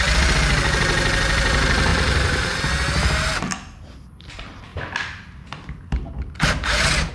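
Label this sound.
drill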